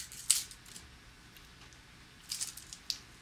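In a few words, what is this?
handling noise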